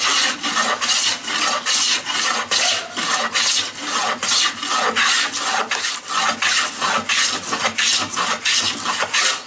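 Hand plane shaving a rough-sawn board in quick, repeated strokes, about two to three a second, each pass a rasping scrape of the blade along the wood.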